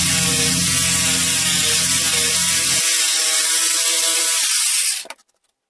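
Electric jigsaw running and sawing through a wooden board, a steady motor whine over the rasp of the blade, cutting off abruptly about five seconds in.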